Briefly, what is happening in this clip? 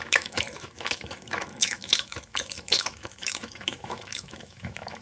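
Close-miked crunching and chewing of crispy boneless fried chicken by two people eating, a dense run of crackling bites throughout.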